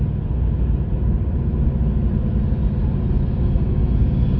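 Steady low rumble of a car's engine and tyres on the road while driving, heard from inside the cabin.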